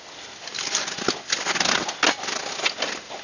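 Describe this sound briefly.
Workbench handling noises from fitting a sheet-steel ammo can over ceramic fiber blanket and working the blanket with a steel rule and utility knife: scattered sharp clicks and taps at uneven intervals, with soft rustling and scraping early on.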